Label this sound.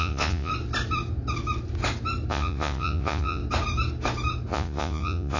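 squeaky toy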